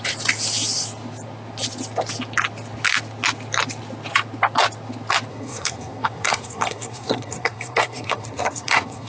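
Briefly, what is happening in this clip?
Small red Paper Studio scissors snipping through patterned scrapbook paper in short, irregular cuts.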